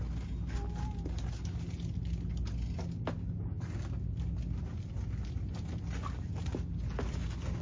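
Shop background: a steady low hum with a few sharp clicks and some light rustling, typical of packaged merchandise being handled.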